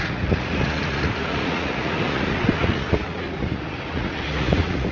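Wind buffeting the phone's microphone: a steady low rumble with a few brief knocks from handling.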